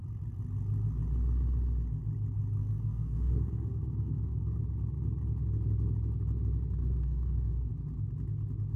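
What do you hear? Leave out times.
LS1 V8 in a Pontiac Firebird running through Speed Engineering 1-7/8-inch stainless long-tube headers and a 3-inch stainless true dual exhaust, heard from behind the quad tips.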